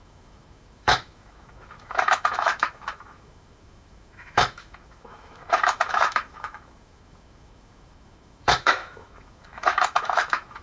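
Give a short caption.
Well MB4410A spring-powered airsoft sniper rifle shot over and over.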